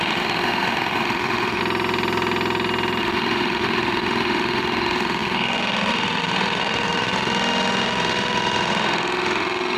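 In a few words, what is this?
toy washing machine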